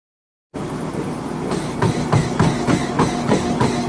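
Motorised treadmill running, its motor and belt humming with a faint steady whine, cutting in abruptly just under a second in. From about two seconds in, sprinting footfalls strike the treadmill deck about three times a second.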